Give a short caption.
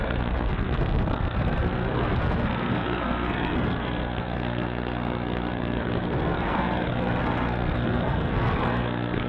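Brushless motors and propellers of a 240 mm FPV racing quadcopter running in flight.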